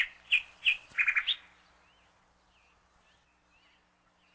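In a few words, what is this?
bird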